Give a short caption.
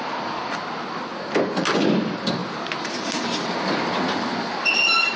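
Schindler hydraulic elevator's sliding doors opening.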